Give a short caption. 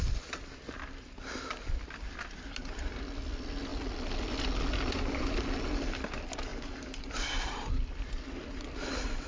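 Niner Jet 9 RDO full-suspension mountain bike riding a dirt singletrack: steady tyre rolling noise on packed dirt, with the bike rattling and a few sharp knocks over bumps and roots.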